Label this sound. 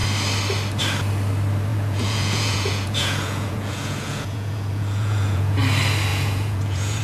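breathing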